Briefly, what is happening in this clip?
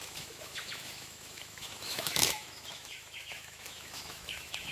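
Amazon rainforest ambience: scattered short bird calls over a thin, steady high tone, with footsteps and leaf rustle as someone walks through the undergrowth.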